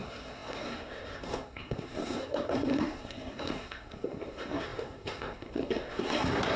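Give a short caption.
Cardboard shoebox being opened and handled by hand: soft scraping and rustling of the box and lid.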